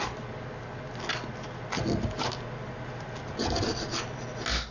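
A knife sawing through a baked hero sandwich roll on a wooden cutting board: short rasping strokes as the blade cuts the crust, with the loudest stroke near the end.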